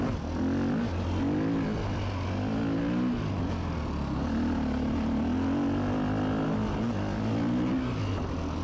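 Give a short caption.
A KTM enduro dirt bike's engine running and being revved as it rides along a rough trail, its pitch rising and falling with the throttle, with wind noise on the helmet-mounted microphone.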